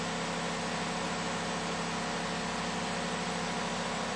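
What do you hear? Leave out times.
2000 Lexus RX 300's 3.0-litre V6 idling steadily through an aftermarket Delta dual exhaust with the factory (OEM) resonator, heard at the tailpipes.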